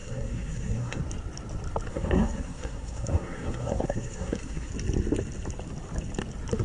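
Underwater action-camera audio: a low rushing water noise with scattered clicks and knocks while a diver handles a speared giant trevally. The noise drops away for about the last second.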